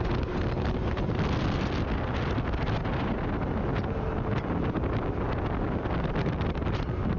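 Wind buffeting the microphone over the steady engine and tyre noise of an open Can-Am side-by-side driving at about 40 mph.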